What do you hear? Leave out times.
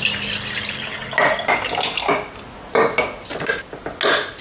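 Glass clip-top jars clinking and knocking on a countertop, their wire-bail lids clacking shut, with liquid and pickles being poured and tipped into the jars in between. Many separate sharp clinks scattered throughout.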